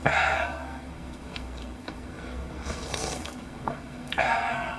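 Close-up eating sounds of spicy mala tang soup taken from a spoon: slurping and chewing, with two louder bursts, one just after the start and one near the end.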